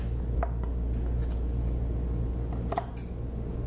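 Light knocks and clicks of refrigerated cookie dough rounds and a plastic tray against a Farberware metal baking pan: about five separate taps, the loudest about three seconds in, over a steady low hum.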